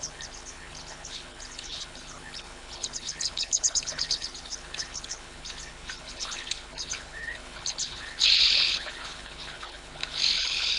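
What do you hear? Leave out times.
Wild animals chirping and trilling in rapid, high-pitched bursts.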